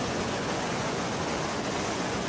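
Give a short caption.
Whitewater rapids of a swollen mountain river rushing over boulders.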